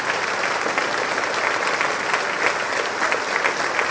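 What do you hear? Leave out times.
Large crowd applauding, a standing ovation.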